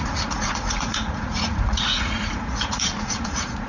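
Metal spoon stirring batter in a ceramic bowl, scraping and clicking against the bowl's sides with irregular taps, a few of them sharper.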